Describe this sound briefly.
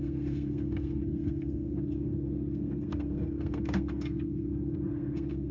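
Steady machine hum with one strong low tone, heard from inside a Saab 340B+ cabin while the near propeller stands still.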